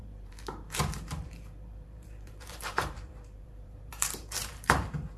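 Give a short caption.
Large kitchen knife cutting through crisp baked börek of layered yufka pastry, making a crackly crunch of the flaky crust, with knocks of the blade on a wooden cutting board.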